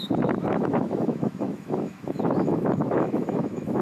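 Wind buffeting the microphone in irregular gusts on an open football pitch, with faint distant voices from the field.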